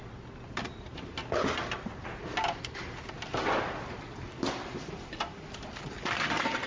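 Clear plastic serving platter and lid being handled: crackling plastic and a string of sharp clicks and knocks, about one a second, over a steady low hum.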